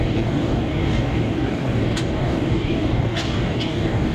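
Steady in-flight cabin noise of a Boeing 737-800, the low roar of its CFM56 engines and the air rushing past the fuselage, with a few faint clicks.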